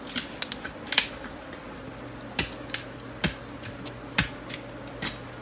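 Sharp wooden clicks and taps, about ten, scattered over several seconds with the loudest about a second in, as an empty wooden hive frame is handled against a wooden bee box.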